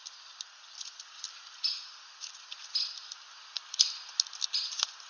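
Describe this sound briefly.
Small birds husking sunflower seeds at a feeder: European greenfinches cracking shells with their bills, a quick irregular run of small sharp clicks and crackles with husks pattering on the tray.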